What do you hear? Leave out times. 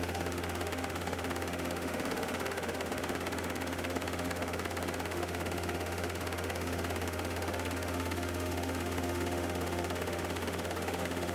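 Robinson R22 helicopter running steadily.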